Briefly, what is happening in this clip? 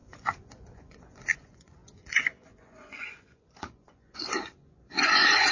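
Small parts of a rusty die-cast model car being handled during disassembly: five or six sharp little clicks and taps of a screw and metal tools.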